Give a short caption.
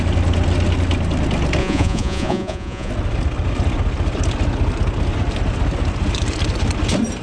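Universal U445 tractor's diesel engine running steadily while driving a screw-cone log splitter.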